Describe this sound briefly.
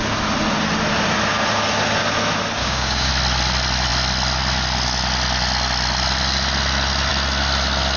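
John Deere 9520 four-wheel-drive tractor's six-cylinder diesel engine running steadily while it pulls a grain chaser bin across stubble.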